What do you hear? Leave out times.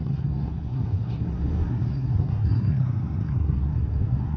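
2024 Honda CRF110F pit bike's small air-cooled single-cylinder four-stroke engine running steadily as the bike is ridden.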